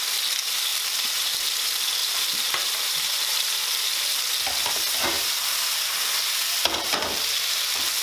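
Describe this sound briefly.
Sliced mushrooms sizzling steadily in hot olive oil in a frying pan, stirred with a wooden spoon.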